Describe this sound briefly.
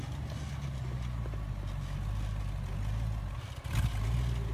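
Rock buggy engine running at low revs.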